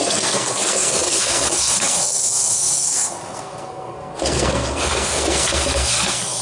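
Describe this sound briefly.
Automatic pouch-filling packaging machinery running.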